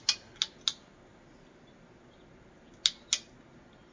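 Sharp plastic clicks of buttons being pressed on the control panel of an EENOUR double tumbler heat press: a quick run of about five at first, a pair about two and a half seconds in, and two fainter ones near the end.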